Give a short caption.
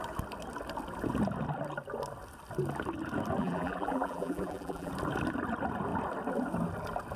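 Steady bubbling, gurgling water noise heard through an underwater camera, with the bubbles of scuba divers' exhaled breath.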